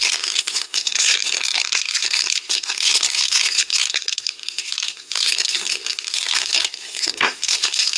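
Thin purple plastic wrapper of a Num Noms blind pack crinkling and tearing as fingers pull it open, in quick irregular crackles.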